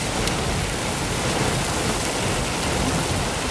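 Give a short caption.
Heavy wind-driven rain falling in a steady hiss on a road and gravel.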